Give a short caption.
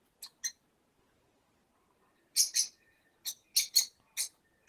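Lovebirds chirping.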